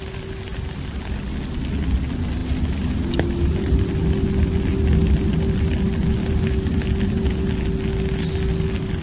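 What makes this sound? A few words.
rain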